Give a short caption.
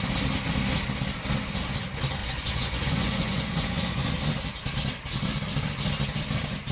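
Engine of a 1959 Jaguar drag-race car, fitted with exhaust headers, idling steadily.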